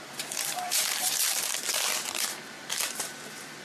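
Glossy Optic basketball trading cards being handled and flipped through by hand: a run of soft crinkling and sliding rustles for a couple of seconds, then one more brief rustle near the end.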